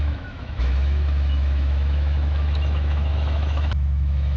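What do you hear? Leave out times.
Bulldozer's diesel engine running steadily with a deep, even drone.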